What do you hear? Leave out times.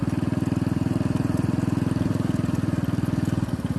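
Wind rumbling on the microphone of a moving motorbike, loud and steady.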